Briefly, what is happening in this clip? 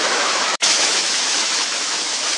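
Small waterfall flowing down ice-coated rocks: a steady rush of falling water.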